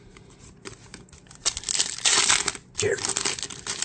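Plastic-foil trading-card pack wrapper crinkling as it is handled and torn open, in a dense burst about two seconds in and again near the end.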